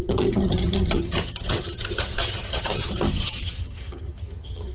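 Cardboard trading-card boxes being handled and set down on a table: an irregular string of light knocks, taps and scrapes.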